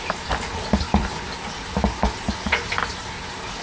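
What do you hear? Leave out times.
African bullfrog gulping down a mouse: faint wet clicks and soft thumps, scattered.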